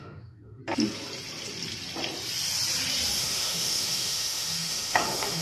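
Butter sizzling as it melts in hot oil in a nonstick frying pan: it starts suddenly about a second in, then settles into a steady hiss that grows louder and holds.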